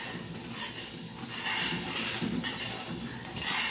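A metal utensil scraping and clinking against a metal saucepan while a thickening custard cream is stirred, in a handful of uneven strokes.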